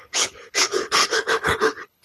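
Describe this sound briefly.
A man's breathy vocal sounds: two quick runs of short, sharp gasping breaths.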